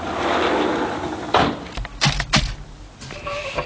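A few sharp knocks and thuds about one and a half seconds in, then a short squeak near the end.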